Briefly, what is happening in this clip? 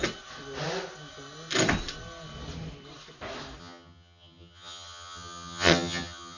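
Three sharp knocks from work on a wooden staircase.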